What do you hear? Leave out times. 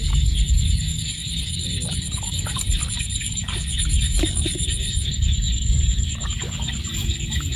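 Bare hands digging and scraping in wet mud and shallow water, with small wet squelches and splashes. Wind rumbles on the microphone, and there is a steady high-pitched buzz.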